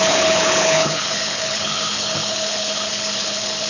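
12 V brushless computer cooling fan running off a homemade three-cell lithium-ion pack: a steady whoosh of air with a constant motor whine. It gets a little quieter about half a second in.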